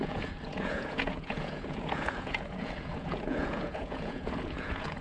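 Mountain bike tyres rolling up a gravel dirt track: a steady rolling rumble with scattered small clicks and crunches of loose stones.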